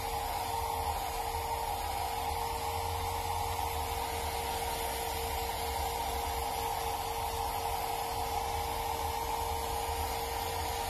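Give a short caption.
Handheld electric hair dryer running steadily: an even rush of blown air with a steady hum running through it.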